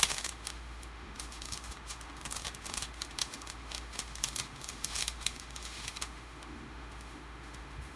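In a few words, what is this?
plastic packaging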